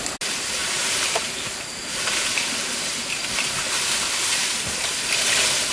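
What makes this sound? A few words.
taps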